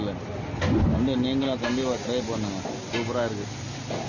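Food sizzling on a restaurant's flat-top griddle under several people talking, with a low thump about a second in.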